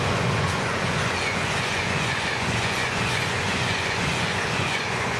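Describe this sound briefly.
Amtrak passenger train of Amfleet coaches passing close by at speed.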